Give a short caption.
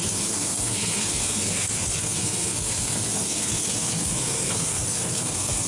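Steady spray of water washing out the inside of a grill.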